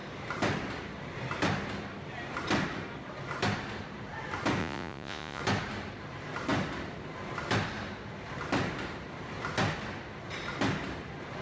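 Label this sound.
forging hammer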